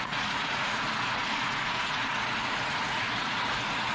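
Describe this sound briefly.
Stir-fry of pasta, beef, carrot and celery sizzling in a hot oiled pan: a steady hiss.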